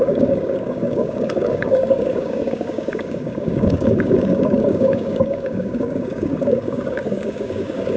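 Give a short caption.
Muffled underwater noise through a camera's waterproof housing.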